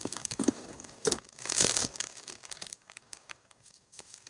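Packaging crinkling and rustling in the hands as a small item is unwrapped, with a couple of louder bursts in the first two seconds, then only a few light clicks and taps.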